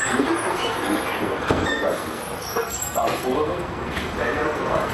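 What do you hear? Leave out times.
Tram running along its track, a steady rumble inside the car.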